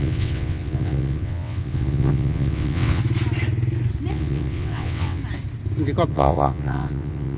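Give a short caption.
Steady low rumble of motor-vehicle engines from the street, with short bursts of people talking over it.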